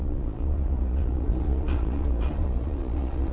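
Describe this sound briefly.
Freight train cars rolling past at close range, heard from beside the rail.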